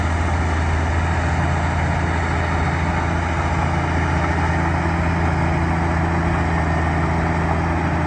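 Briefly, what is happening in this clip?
Heavy bulldozer's diesel engine running steadily with a deep drone.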